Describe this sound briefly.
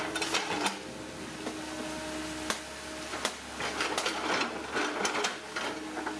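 Excavator at work: its diesel engine runs steadily under an irregular string of sharp knocks and clanks.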